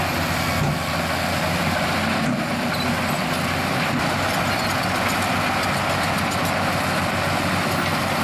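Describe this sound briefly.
Heavy earthmoving machine's diesel engine running steadily.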